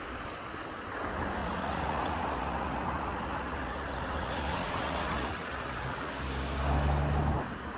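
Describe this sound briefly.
Road traffic driving past: a continuous wash of car noise.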